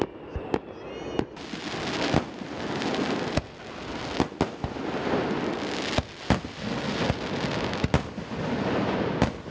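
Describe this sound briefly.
Fireworks display: a rapid, irregular series of shell bursts and launch bangs over continuous crackling, echoing off the surrounding mountains.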